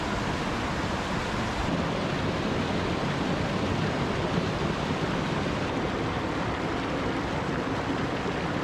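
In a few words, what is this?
stream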